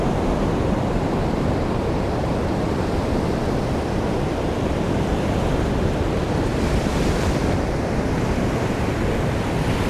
Benicasim, Castellón, España - Voramar Beach - Hotel
Voramar beach, in front of the Hotel Voramar. Rode nt-5 (omni) + mixpre + Tascam dr-680, DIY Jecklin disk
8 April 2015, 19:45